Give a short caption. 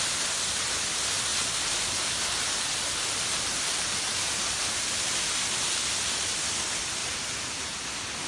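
Tall waterfall plunging over a rock cliff into a pool close by: a steady, loud rush of falling water.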